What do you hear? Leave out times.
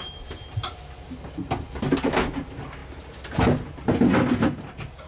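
Flexible toilet discharge hose being threaded back through a boat's wooden cabinetry: scattered knocks, scrapes and rubbing of the hose against the panels.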